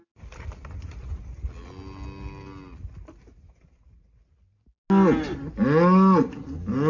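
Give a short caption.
Cattle mooing.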